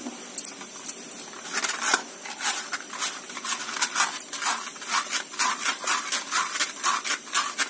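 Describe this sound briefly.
Guava paste being worked through a kitchen sieve.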